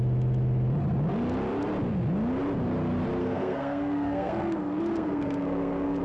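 Off-road race vehicle engine running at a steady note. From about half a second in, the revs rise and fall several times as it accelerates hard, then hold at a steady higher note near the end.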